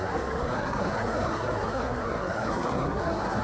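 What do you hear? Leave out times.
Wind rushing over the onboard microphone of an FPV model plane in flight with the motor quiet.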